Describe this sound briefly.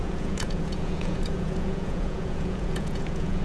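Reformed gym chalk chunks and powder crumbling and crunching between fingers, in scattered small crackles, over a steady low background hum.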